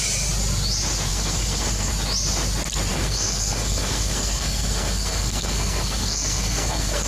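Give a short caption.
Outdoor forest ambience.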